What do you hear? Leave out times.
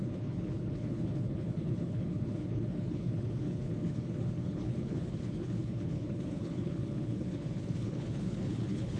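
Steady road and engine noise inside a moving car's cabin, with the tyres running on a rain-soaked road.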